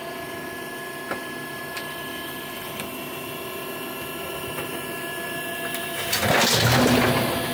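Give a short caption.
A hydraulic garbage compactor running with a steady humming whine from its motor and pump while the ram crushes a dresser. The dresser's laminated wood panels crack and crunch, with several louder bursts of breaking spread through.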